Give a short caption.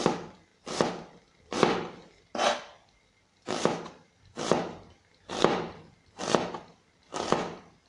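Chef's knife slicing a white onion into thin half-moon strips on a plastic cutting board.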